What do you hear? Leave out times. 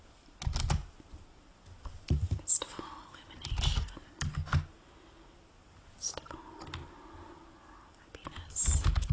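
Typing on a computer keyboard: quick runs of key clicks come in several bursts, with short pauses between them.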